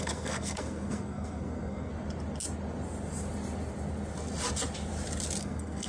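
Scattered light clicks of small glass scraps being set down and nudged into place on a board, over a faint steady low hum.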